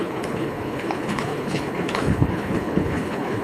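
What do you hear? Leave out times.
Parts of a toddler's tricycle being handled, the plastic-wrapped handlebar and fork: scattered light clicks and knocks.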